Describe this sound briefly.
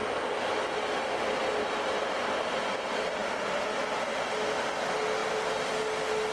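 A pair of ČD electric locomotives, the lead one class 150, hauling an express train past with a loud steady rush of running gear and motors.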